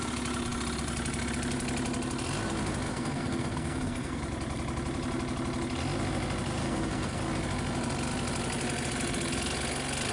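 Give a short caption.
Benelli Quattronove X (49X) 50cc two-stroke scooter engine idling through an aftermarket expansion-pipe exhaust.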